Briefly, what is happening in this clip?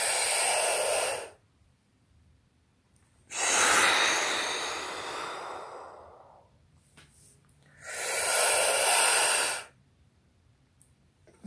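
A woman breathing deeply and audibly through the mouth in a paced breath-work exercise.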